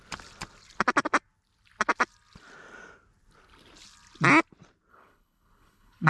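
Duck call blown in a series of short, quick quacks, then two loud, longer quacks about two seconds apart, calling to ducks flying over the decoys.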